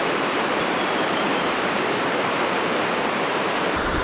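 Shallow river rushing over rocks and rapids: a steady wash of water. About four seconds in, a low rumble joins it.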